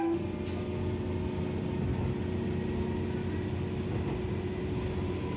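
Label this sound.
train horn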